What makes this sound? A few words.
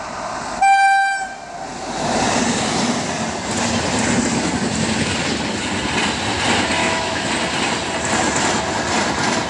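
passenger train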